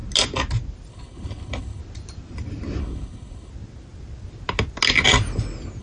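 A long straight clay blade pressed down through a sheet of polymer clay, clicking and scraping against the work surface. There are a few sharp clicks at the start, faint scraping after them, and a louder cluster of clicks about five seconds in.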